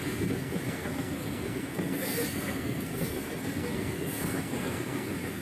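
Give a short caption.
Freight train cars rolling past at a steady pace: a continuous low rumble of steel wheels on rail.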